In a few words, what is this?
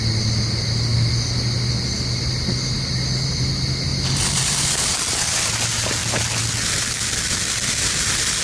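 firework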